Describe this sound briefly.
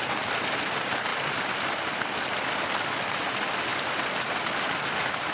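Water in a stream running steadily, an even rushing hiss with no breaks.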